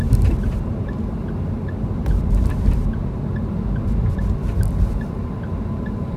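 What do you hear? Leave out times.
Car cabin noise while driving in city traffic.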